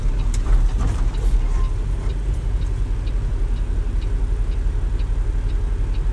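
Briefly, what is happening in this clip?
Semi truck's diesel engine and road noise heard from inside the cab while driving: a steady low drone.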